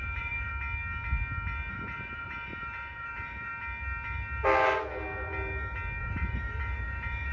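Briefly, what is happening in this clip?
Amtrak GE P42DC diesel locomotive approaching, its engine rumble growing louder.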